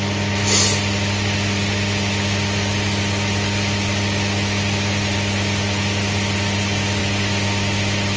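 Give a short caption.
Steady machinery hum with a constant hiss, heard inside an enclosed Ferris wheel cabin.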